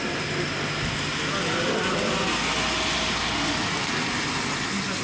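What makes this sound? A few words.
voices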